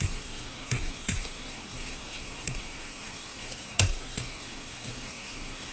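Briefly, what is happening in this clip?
Metal fork clicking and scraping against a plate as spaghetti is twirled.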